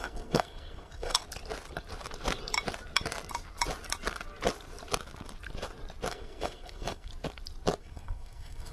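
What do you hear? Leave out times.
Close-miked crunching and chewing of soft, powdery ice coated in matcha powder: a dense run of small crisp crackles.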